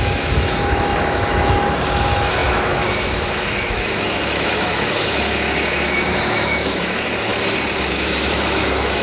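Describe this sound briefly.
Farmtrac 45 tractor's turbocharged three-cylinder diesel engine running under load as it pulls a tined cultivator through tilled soil, with the newly fitted turbo intake pipe connected.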